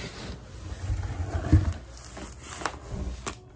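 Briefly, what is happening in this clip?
Cardboard shipping box being opened and unpacked by hand.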